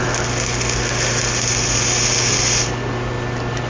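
V3 rebuildable atomizer's freshly wrapped coil firing, the e-liquid on its wet silica wick sizzling as a steady hiss for about two and a half seconds, then cutting off suddenly.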